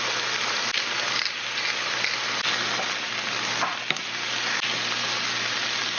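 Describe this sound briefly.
Chicken and vegetables sizzling steadily in a hot nonstick frying pan while being stir-fried with a wooden spatula.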